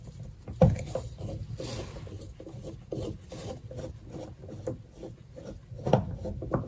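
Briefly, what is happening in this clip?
Screwdriver turning and loosening the retaining screw on top of a faucet lever handle: faint, irregular scraping and rubbing.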